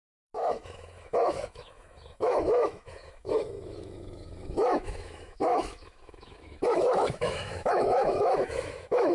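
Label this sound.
dog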